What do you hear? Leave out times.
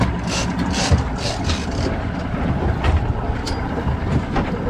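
Sport-fishing boat's engines running at slow speed.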